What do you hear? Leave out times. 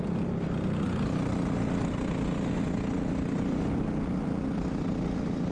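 Briggs & Stratton LO206 single-cylinder four-stroke kart engine running hard at racing speed. Its revs drop briefly and climb back several times, as the kart lifts for corners and accelerates out.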